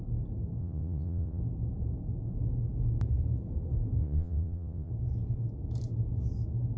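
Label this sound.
car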